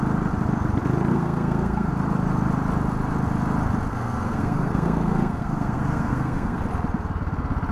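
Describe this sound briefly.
A go-kart's small engine running steadily with a rapid, even putter, heard up close from the driver's seat as the kart moves along the track.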